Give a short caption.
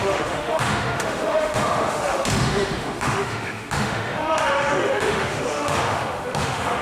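Indoor basketball game echoing in a large sports hall: the ball bounces repeatedly on the court floor, sneakers give short high squeaks now and then, and players call out to each other.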